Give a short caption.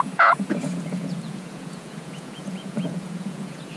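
A wild turkey calling up close.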